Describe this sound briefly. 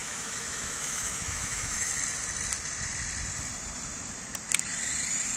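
Tyco Twin Turbo Aero Hopper radio-controlled toy buggy's electric motor whining in repeated swells, its pitch rising and falling as the buggy speeds up and slows on asphalt. A few sharp clicks come through.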